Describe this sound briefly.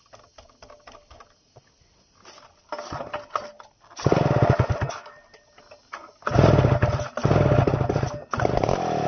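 Stihl 070 two-stroke chainsaw.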